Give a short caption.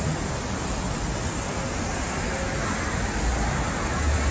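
Road traffic on a busy city street: a steady wash of cars and motor scooters driving past, swelling as vehicles go by.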